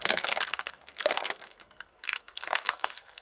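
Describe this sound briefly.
Brittle objects cracking and crunching under a car tyre. A quick run of sharp cracks comes first.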